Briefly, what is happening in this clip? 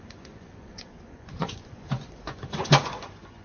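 A caulking gun being handled: light scattered clicks.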